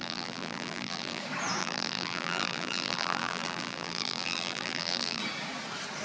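Birds chirping in short repeated calls over steady outdoor background noise.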